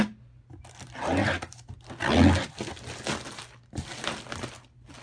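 A plastic mailer bag being torn open and peeled off a cardboard box, in several bursts of ripping and crinkling plastic, the sharpest right at the start.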